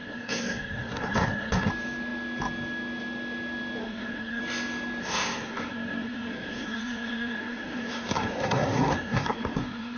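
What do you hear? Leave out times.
A welder's steady hum under scattered clanks and knocks of metal being handled.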